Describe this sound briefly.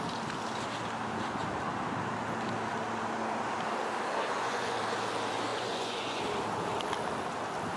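Steady road noise: a continuous hiss of traffic, with bicycles coasting past on wet tarmac.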